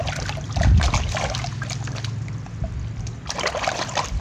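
Muddy water in a plastic basin splashing and sloshing as a hand scrubs a toy truck under the surface, with louder splashes about a second in and again past the three-second mark.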